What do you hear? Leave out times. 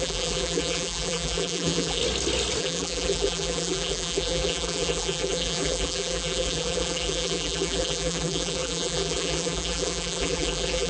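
Bathroom sink faucet running steadily, a constant hiss of water into the basin.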